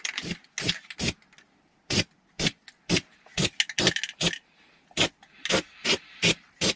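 Aerosol can of spray primer being shaken, the mixing ball rattling inside in sharp strokes about two a second with a few short pauses, to mix the primer before spraying.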